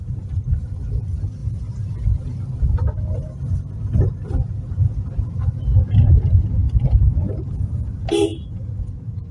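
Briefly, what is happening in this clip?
Car driving slowly over a rutted dirt road, with a steady low rumble of engine and suspension jolting over bumps.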